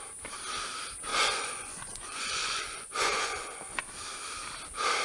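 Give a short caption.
A hiker breathing heavily while walking.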